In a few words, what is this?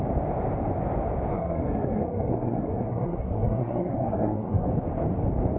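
wind noise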